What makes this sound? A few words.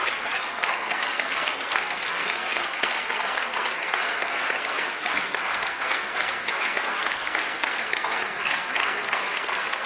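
audience applause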